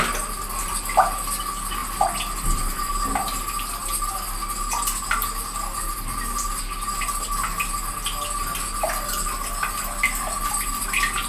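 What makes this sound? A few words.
water dripping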